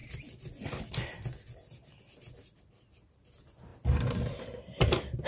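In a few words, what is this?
blending stump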